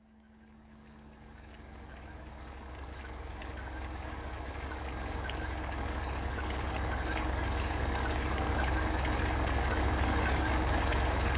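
A low, rushing rumble fades in from silence and keeps growing louder, with a faint steady hum under it.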